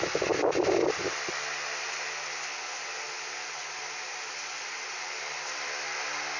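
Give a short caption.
Steady fan-like whirring through the whole stretch.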